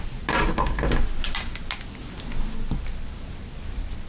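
Long acrylic fingernails clicking and tapping against a small metal bar magnet and against each other as the magnet is picked up and handled, in a string of irregular light clicks.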